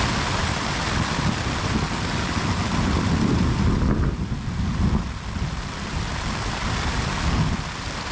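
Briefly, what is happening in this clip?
Steady heavy rain and wind on a tent.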